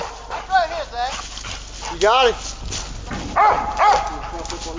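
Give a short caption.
Squirrel dog giving its treed bark up a tree at a squirrel.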